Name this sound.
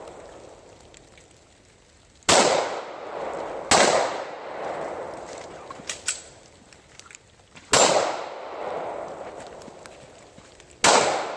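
pistol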